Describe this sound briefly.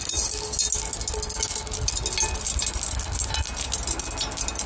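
Melted butter poured and scraped from a glass bowl into a nonstick frying pan.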